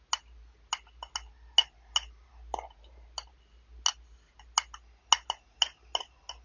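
Small metal spoon clinking against the inside of a glass tea pitcher while scooping out wet, spent tea leaves: about fifteen sharp, ringing clinks at an irregular pace of roughly two a second.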